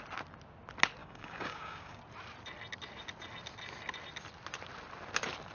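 Homemade 1/10-scale RC rock crawler with a Fusion Pro brushless motor crawling over a rock: sharp knocks as its wheels and chassis strike the stone, the loudest about a second in and another about five and a half seconds in as it lurches. Midway, the motor and gear transmission whine faintly for about a second and a half.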